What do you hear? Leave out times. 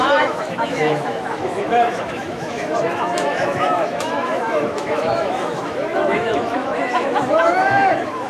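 Crowd of football spectators chattering, with louder shouts and cheers as a running play unfolds.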